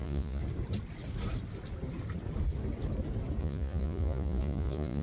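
Wind buffeting the microphone in a steady low rumble, with choppy water splashing against a bamboo raft.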